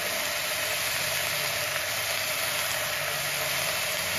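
Mutton pieces and small onions sizzling steadily in hot oil in a pressure cooker, the spices freshly added on top.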